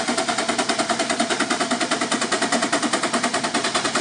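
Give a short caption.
6 HP Advance steam traction engine working hard under dynamometer load, its exhaust beating in a rapid, steady, even rhythm.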